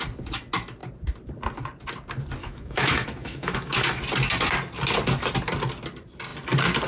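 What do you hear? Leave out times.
Irregular clicking, rattling and rustling as internal cables and plastic connectors are unplugged and pulled free inside a desktop PC's steel case. A few sharper snaps stand out.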